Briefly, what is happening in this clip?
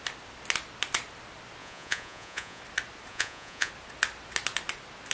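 Plastic click button of a TUL solid-metal-barrel retractable ballpoint pen pressed over and over, retracting and extending the refill. Sharp clicks come at an uneven pace, many in quick pairs or short runs.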